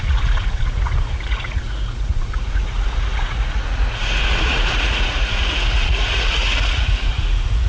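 Small waves washing up on a sandy shore, the hiss of the surf swelling for a few seconds about halfway through, over a steady low rumble of wind on the microphone.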